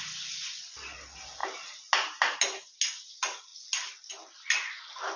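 A steel spoon stirring onions, tomatoes and green chillies frying in a non-stick pan. A faint sizzle at first, then from about one and a half seconds in, repeated quick scrapes of the spoon against the pan, about three a second.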